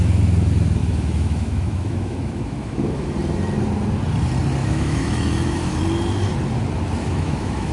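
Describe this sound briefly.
Steady road traffic.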